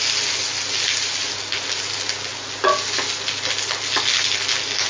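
Onions, chillies, garlic, capsicum and tomato sizzling steadily as they fry in oil in a pan, with a utensil knocking and scraping against the pan a few times, the loudest knock about two and a half seconds in. The vegetables are being fried until lightly browned.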